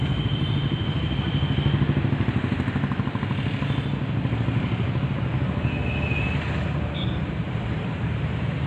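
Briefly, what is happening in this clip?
Steady road traffic noise: engines of passing vehicles, with a few short high-pitched tones over it.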